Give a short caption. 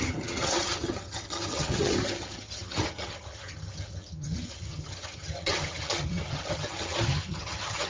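Packaging handled by hand: a plastic bag and the cardboard box's flaps rustle and crinkle.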